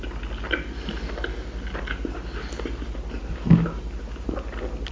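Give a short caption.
A man biting into and chewing a large burger close to the microphone: many short mouth clicks and chewing sounds, scattered irregularly.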